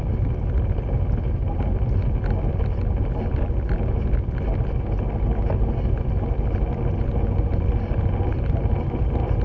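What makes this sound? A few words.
dog sled rig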